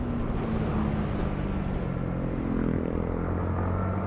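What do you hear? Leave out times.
Yamaha MT-15's 155 cc single-cylinder four-stroke engine heard from the rider's seat, pulling through the gears: the pitch climbs and drops sharply at each shift, falls away as the bike slows in the latter half.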